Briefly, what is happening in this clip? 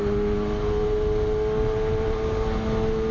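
Kawasaki ZX-10R's inline-four engine heard from the rider's seat over wind rush.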